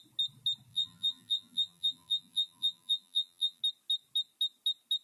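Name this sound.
alarm buzzer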